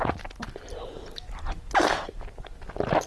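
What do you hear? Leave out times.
Close-miked eating sounds: wet chewing with several sharp mouth smacks and sucks as fufu and slimy okra-and-ogbono soup are eaten from the fingers.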